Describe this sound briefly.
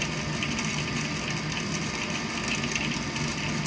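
Small balls in a volcano lamp's water tank tapping on the tank's base and on each other as they fall back: a faint, dense clicking that runs on without a break.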